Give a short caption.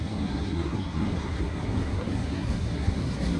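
CSX mixed freight train rolling steadily past a grade crossing.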